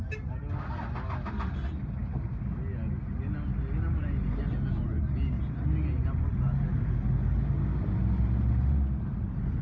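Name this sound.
car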